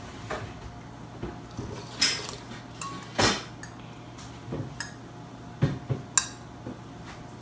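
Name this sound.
spoon and bowl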